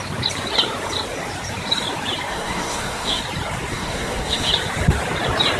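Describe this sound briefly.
Small birds chirping faintly, with short scattered calls throughout, over a quiet outdoor hush.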